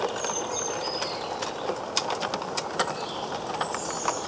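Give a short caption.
Garden-scale model train, a battery-powered LGB Stainz locomotive hauling coaches and wagons, rolling along 45 mm gauge track.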